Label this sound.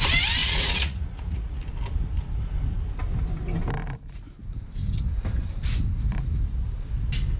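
impact wrench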